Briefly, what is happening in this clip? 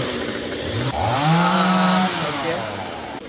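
Stihl chainsaw revving up and down several times, running at a lower steady speed in between.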